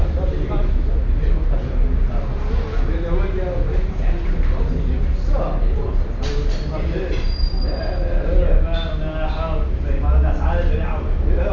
Tanger, Cafe Paris
inside the cafe Paris